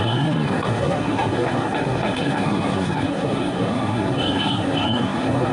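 Fuluri batter fritters deep-frying in hot oil in an iron kadai: a steady sizzle with scattered sharp pops. Short high-pitched toots sound twice from the street, near the start and again past the middle.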